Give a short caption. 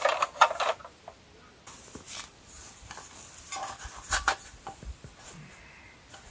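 Rustling and crinkling of fabric being handled.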